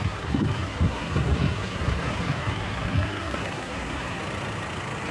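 Steady outdoor car park ambience: a low rumble of vehicle traffic under an even hiss. It starts abruptly about a third of half a second in.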